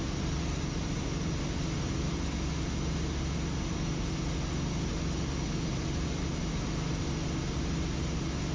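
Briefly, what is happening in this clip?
Helicopter in flight: the steady, loud drone of its engine and rotor, unchanging throughout, with a few steady tones held within it.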